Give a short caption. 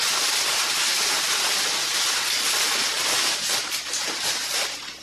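White packaging wrap rustling and crinkling in the hands as it is pulled off a spare fly-reel spool.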